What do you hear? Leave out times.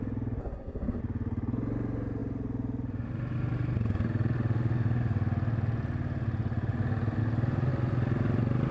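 Yamaha ATV engine running at trail speed with the throttle rising and easing, pulling through mud.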